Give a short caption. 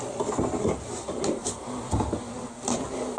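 Scattered knocks and bumps on wooden boards inside a small wooden bathhouse.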